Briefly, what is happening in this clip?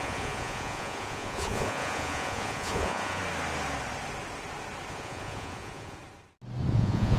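2008 Buick LaCrosse Super's 5.3-litre small-block V8 running and being revved, its pitch rising and falling.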